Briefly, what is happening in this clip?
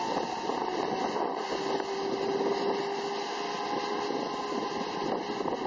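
Truck towing a water spray tanker, its engine running while water sprays from the rear spray bars: a steady rushing noise with a faint hum that shifts slightly in pitch.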